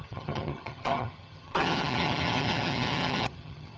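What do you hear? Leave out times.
Plastic clunks and knocks as the lid and pusher of a food processor are fitted.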